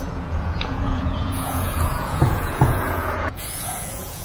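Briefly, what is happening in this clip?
Aerosol spray paint can hissing in two spurts as lines are sprayed on a wall.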